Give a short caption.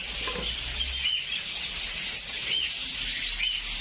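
Many caged small parrots chattering together: a dense, continuous twittering with many short chirps repeating through it.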